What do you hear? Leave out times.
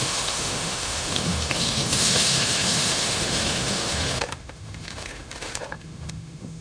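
Palak pakoras (spinach and potato fritters in gram-flour batter) deep-frying in hot oil in a steel pan.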